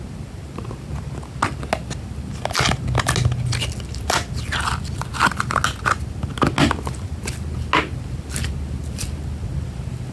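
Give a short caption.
Gold glitter slime being pulled out of its plastic tub and squeezed by hand, giving sharp sticky pops and crackles at irregular intervals.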